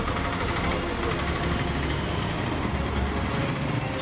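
Street traffic: motorbike and auto-rickshaw engines running close by, a steady low rumble.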